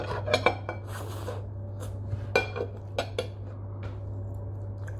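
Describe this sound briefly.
Metal forks and spoons clinking and scraping against ceramic plates while noodles are eaten, in scattered short clinks, with a steady low hum underneath.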